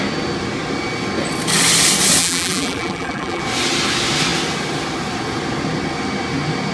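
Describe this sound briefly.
Espresso machine in use.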